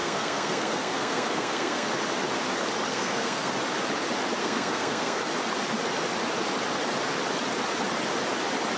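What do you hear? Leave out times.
Steady rush of flowing water, even and unbroken, with a faint thin high tone held above it.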